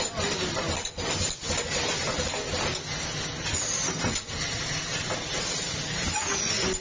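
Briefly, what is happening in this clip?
Six-head inline PET jar foil sealing machine running: a steady high hiss over a low hum, with irregular clacks and knocks from the sealing heads and the jars on the conveyor.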